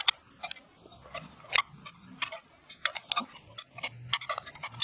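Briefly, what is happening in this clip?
Ratchet wrench clicking in irregular runs of quick clicks with short pauses, as the exhaust header flange nuts on a motorcycle engine are backed off.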